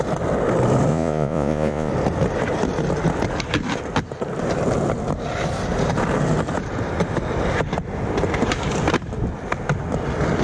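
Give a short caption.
Skateboard wheels rolling over rough concrete, a continuous rumble broken by sharp clacks of the board.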